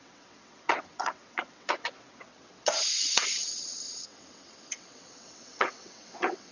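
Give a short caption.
Sheet-steel plates and magnetic welding squares clicking and knocking against a metal welding table during fit-up for TIG tack welding.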